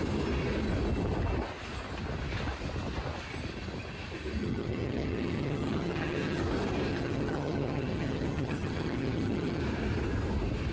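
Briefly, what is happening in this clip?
Union Pacific freight train's cars (tank cars, boxcars and covered hoppers) rolling past close by: a loud, continuous rumble with wheels clacking over rail joints, swelling and dipping as the cars go by.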